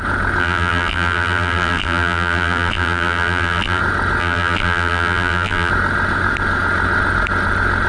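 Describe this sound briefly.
Underwater recording of a boat engine.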